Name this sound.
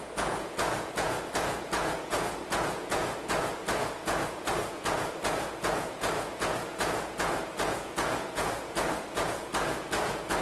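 footsteps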